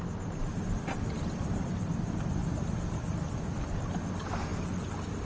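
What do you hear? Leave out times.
Harbour ambience: a low steady rumble with a constant high insect trill over it and a few faint clicks.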